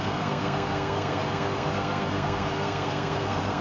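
Steady low hum and hiss of room tone, unchanging throughout, with no distinct events.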